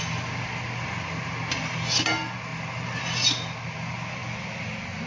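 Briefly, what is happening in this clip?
Stainless steel steamer tray and bowls knocking and clinking as steamed vegetables are handled, several short metallic knocks over a steady low hum.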